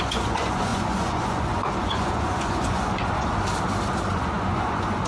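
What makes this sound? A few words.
kitchen utensils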